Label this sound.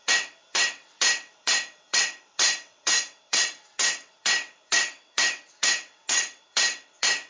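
hammer on anvil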